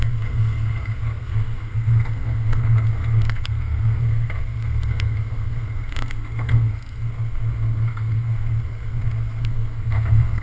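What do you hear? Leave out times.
An off-road 4x4 driving over a rough dirt trail: a steady low engine and drivetrain rumble, heard through a bonnet-mounted camera, with a few sharp knocks as the vehicle jolts over the bumps.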